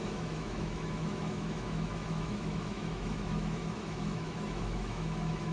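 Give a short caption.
Wake Up electric coffee roaster running with a steady hum from its motor and fan, with a thin high tone held over it, early in a 200 g roast while the beans start to shed chaff.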